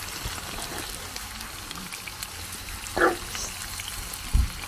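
Steaks and eggs sizzling in a frying pan on a portable gas barbecue: a steady crackling hiss. A short sound breaks in about three seconds in, and a low thump comes shortly before the end.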